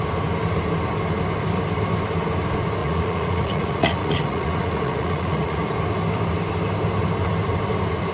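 Steady low hum with an even hiss over it as chili paste simmers in a frying pan after water has been added; a spatula clicks once against the pan about halfway through.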